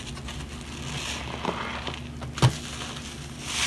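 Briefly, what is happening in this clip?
Soapy sponges squeezed and rubbed by hand in a sink of foamy water.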